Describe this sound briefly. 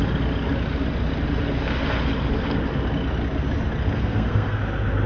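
Steady rush of wind and choppy water around a boat under sail.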